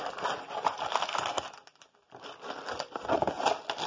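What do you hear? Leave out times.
Clear plastic bags of Lego pieces crinkling and rustling as they are handled and pulled out of an opened cardboard box.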